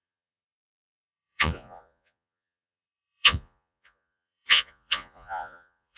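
Screwdriver prying at the carved eye of a chainsaw-carved wooden pumpkin: about five sharp wooden knocks and cracks, spaced roughly a second apart, as the wood in the eye is popped loose.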